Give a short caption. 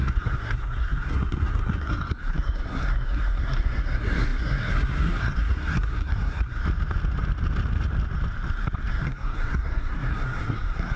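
Wind rushing over a camera mounted outside a car at highway speed, with a steady low rumble of road and engine underneath.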